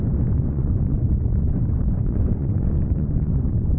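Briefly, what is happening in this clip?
Wind buffeting the camera microphone: a loud, steady low rumble throughout.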